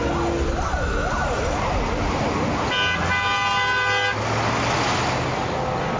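A vehicle siren wails up and down about three times a second over the low rumble of truck engines. About three seconds in, a long horn blast sounds for about a second and a half as the convoy signals its arrival.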